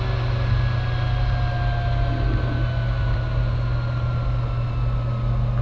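Steady low hum under faint hiss, with a faint thin tone sliding slowly down in pitch: quiet background noise of the recording.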